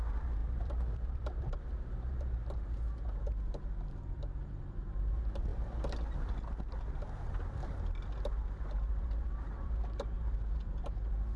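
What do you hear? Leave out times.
Vehicle driving over a rough, rutted dirt track, heard from inside the cabin: a steady low engine and road rumble with frequent knocks and rattles as it bumps over the ground.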